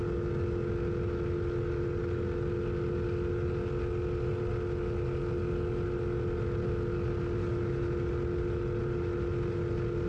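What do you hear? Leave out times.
Race jet boat's engine running hard at a steady, unchanging pitch, heard loud from the open cockpit over a steady rush of noise.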